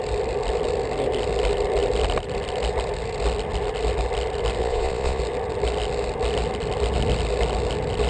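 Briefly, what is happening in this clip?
Steady rush of wind over a bike-mounted microphone while riding a road bike, with a low rumble and the rolling noise of the tyres on a concrete path.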